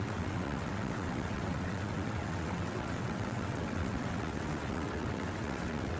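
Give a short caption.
Motorized rice thresher running steadily, a loud even drone, as bundles of rice stalks are fed into it to strip the grain.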